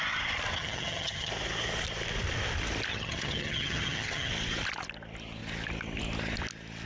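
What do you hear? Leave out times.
Helicopter running steadily, a low rotor and engine hum under loud rushing wind noise on the camera microphone.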